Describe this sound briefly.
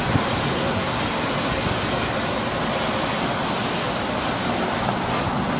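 Steady hiss of background noise with no engine running.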